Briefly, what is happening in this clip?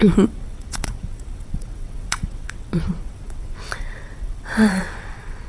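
A woman's close-miked soft vocal sounds.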